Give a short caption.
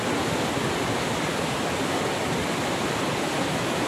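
Small waterfall pouring over mossy boulders into a shallow rocky pool: a loud, steady rush of falling and splashing water.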